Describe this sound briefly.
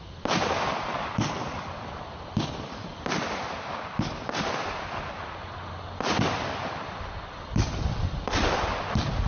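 Small 16-shot consumer fireworks multishot cake firing shot after shot.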